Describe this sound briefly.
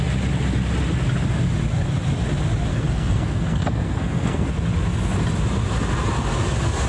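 Daihatsu Charade G10's small three-cylinder petrol engine running steadily as the car drives, heard from inside the cab.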